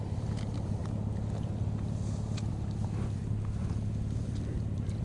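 A steady low mechanical hum, like a motor running at an even speed, with a light hiss over it.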